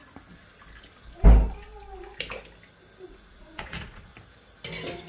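Kitchen handling noises: a heavy low thud about a second in, the loudest sound, then scattered light clicks and taps.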